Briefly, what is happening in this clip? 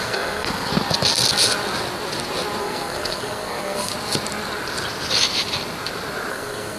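A mason bee buzzing faintly in flight around the nesting tubes of a bee hotel, a low hum that wavers up and down.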